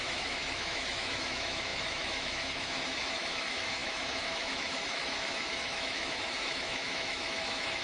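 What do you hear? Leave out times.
Band sawmill blade running and cutting lengthwise through a large teak log. It makes a steady, unchanging whine over constant sawing noise.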